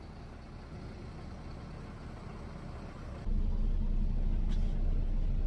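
Steady low rumble of a bus's engine and road noise heard inside the passenger cabin, starting suddenly about three and a half seconds in after fainter steady noise.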